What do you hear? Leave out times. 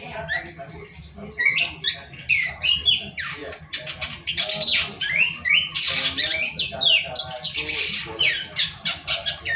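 Juvenile drongo singing: quick, dense runs of sharp chirps and gliding whistles.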